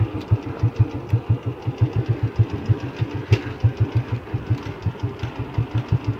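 A vehicle engine running with a steady, low, even pulsing of about seven beats a second.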